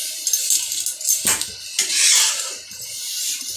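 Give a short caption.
Spatula scraping and knocking against a steel kadai as a thick semolina dough is stirred and turned over on the stove, kept moving so it does not stick to the bottom.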